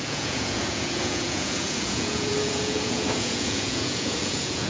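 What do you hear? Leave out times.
Factory machinery of a melamine paper impregnation line running.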